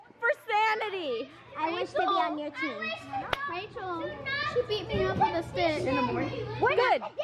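Several young girls talking and calling out over one another, their voices overlapping too much to make out words. A single sharp click cuts through a little past the middle.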